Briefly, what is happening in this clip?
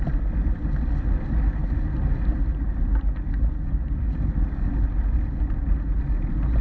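Wind buffeting the microphone of a camera riding on a moving bicycle: a steady, rough low rumble.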